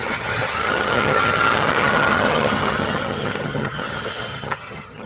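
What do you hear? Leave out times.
Traxxas Hoss RC monster truck's brushless VXL electric motor whining, with tyres hissing on asphalt.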